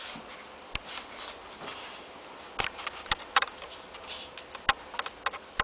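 Kittens scrabbling and batting inside a cardboard box: scattered light taps and scratches on the cardboard, with faint rustling in between.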